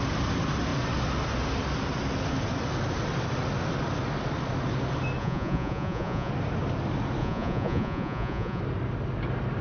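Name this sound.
combine engine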